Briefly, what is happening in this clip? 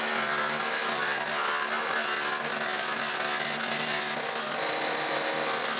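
Woodworking planing machines running.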